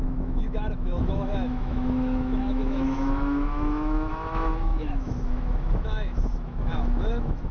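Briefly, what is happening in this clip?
Porsche 911 GT3's flat-six engine heard from inside the cabin on track.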